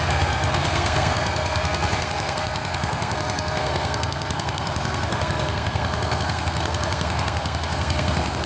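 Vintage tractor engine running steadily under load while pulling a disc plough, with a rapid, even knocking beat from its firing.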